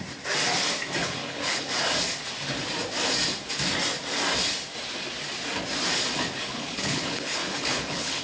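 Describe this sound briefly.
A long metal straightedge scraped again and again across fresh, rough cement render on a wall, levelling it off. It makes a run of irregular rough scraping strokes.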